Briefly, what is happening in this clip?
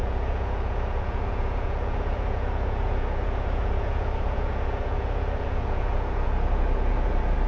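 Single-engine light aircraft's piston engine and propeller droning steadily, heard from inside the cockpit.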